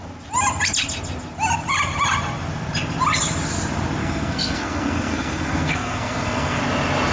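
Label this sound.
monkey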